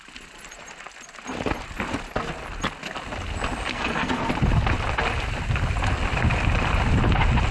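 Mountain bike descending a rocky gravel trail: sharp rattles and clicks as it runs over stones, with a low rumble of wind on the microphone that grows louder from about three and a half seconds in as the bike gathers speed.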